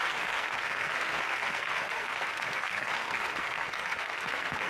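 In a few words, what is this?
applause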